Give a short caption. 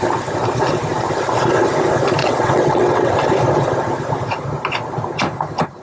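Nut and washer being fitted by hand onto a clutch master cylinder mounting stud in a van footwell: scattered small metal clicks and taps.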